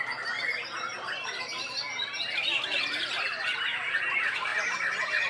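White-rumped shama singing a fast, unbroken run of varied whistles and chirps, quickly rising and falling in pitch.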